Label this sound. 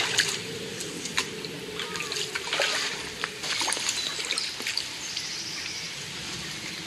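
fish splash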